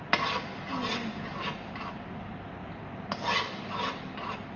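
Metal spoon stirring thick sauce in a nonstick wok, scraping along the pan. There is a sharp clink about a third of a second in, then short scraping strokes in two runs, the second starting about three seconds in.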